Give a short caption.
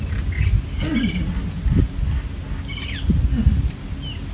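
Birds calling: a few short high chirps and three brief buzzy calls, over a steady low rumble.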